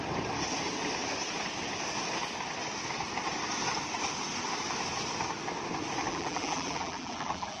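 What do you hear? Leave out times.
Express passenger train passing at speed behind a diesel locomotive.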